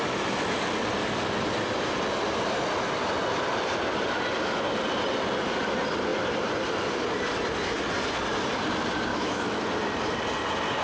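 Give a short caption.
Freight train of double-deck car-carrier wagons, hauled by a Series 1600 electric locomotive, passing at speed.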